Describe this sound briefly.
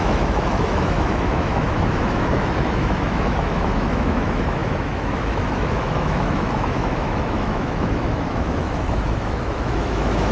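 Road traffic noise.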